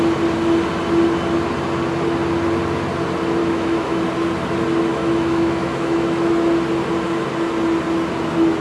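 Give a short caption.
Zamboni ice resurfacer running, its engine giving a steady hum over a constant noisy wash.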